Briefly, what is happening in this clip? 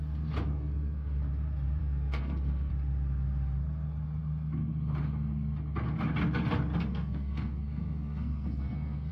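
Caterpillar 320B hydraulic excavator's diesel engine running steadily under digging load, its note shifting slightly as the hydraulics work. Now and then there are short clanks from the bucket and boom linkage.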